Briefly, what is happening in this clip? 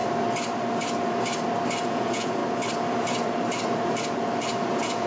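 G&L horizontal boring mill spindle turning a boring bar as it back-faces the vertical edge of a shaper's way.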